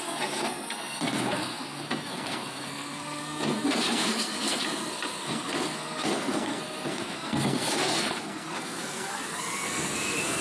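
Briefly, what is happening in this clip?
Mack natural-gas automated side-loader garbage truck running as it pulls up and stops, its air brakes hissing loudly several times. A whine rises and falls in pitch over the engine as the truck works its way to the recycling cart.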